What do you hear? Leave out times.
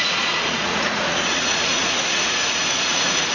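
Steady industrial machine noise of an automated plywood cutting line running.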